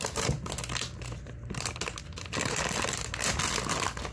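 Plastic wrapping of a Littlest Pet Shop blind bag crinkling as it is handled and torn open, with a denser stretch of crackling just after the middle.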